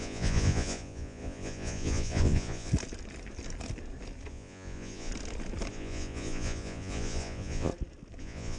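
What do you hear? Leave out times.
Mountain bike riding fast down a dirt trail: tyres rolling and crunching over dirt and roots, the bike rattling, with sharp knocks over bumps.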